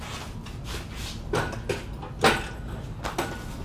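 Steel engine hoist with an engine hanging from it being pushed across a concrete floor, its frame and casters giving a few short knocks and clanks, the loudest about two and a half seconds in.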